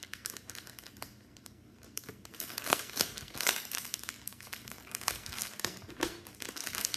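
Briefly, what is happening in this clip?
Plastic surprise-pack wrapper crinkling and crumpling as it is handled and pulled open by hand.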